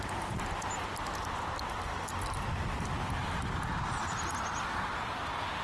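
Steady outdoor wind rumble on the microphone, with a few small sharp clicks and knocks from hands working a crankbait free of a just-caught largemouth bass.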